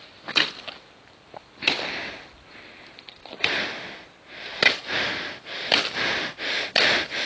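A thin sword slashing repeatedly through weeds and leafy plants: about seven sharp swishing strikes, each followed by rustling leaves, the strikes coming faster in the second half.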